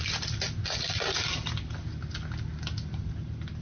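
Crinkling and rustling of a small product package being handled and turned over, busiest in the first second and a half, then fading to a few faint ticks.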